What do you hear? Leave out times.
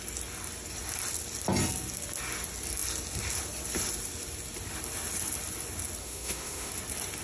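A chapati frying in a pan with a faint sizzle, while a metal slotted spatula scrapes and taps against the pan as the flatbread is pressed and turned.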